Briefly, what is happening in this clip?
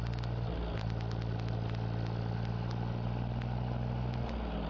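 Universal 445-DT tractor's diesel engine running. Its pitch shifts up and down several times.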